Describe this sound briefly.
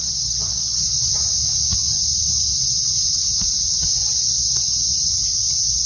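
A loud, steady, high-pitched insect chorus in tropical forest.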